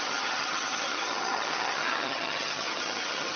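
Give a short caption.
Chain-link fence weaving machine running.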